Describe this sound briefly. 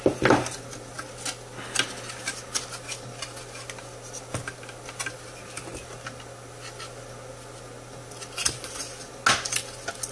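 Flush side cutters snipping through the plastic fasteners that hold the laptop keyboard in.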